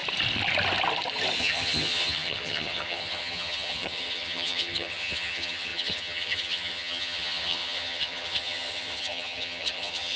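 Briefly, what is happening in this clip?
Heard underwater, scuba divers' exhaled bubbles from their regulators give a steady bubbling hiss.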